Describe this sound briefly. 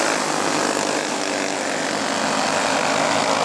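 A pack of flathead-engined dirt-oval racing karts running at speed, their engines rising and falling in pitch through the turns.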